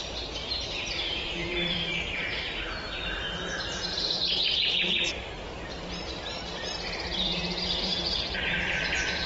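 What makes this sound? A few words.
birds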